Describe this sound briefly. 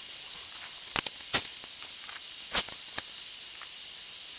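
Steady high hiss with about twenty short, sharp clicks scattered at irregular intervals.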